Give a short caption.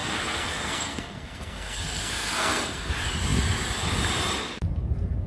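Wind blowing across the camera microphone outdoors: a steady rushing noise with a low rumble.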